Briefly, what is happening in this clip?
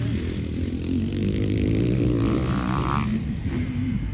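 Several motocross dirt bike engines revving, their pitches rising and falling as the bikes race on the track.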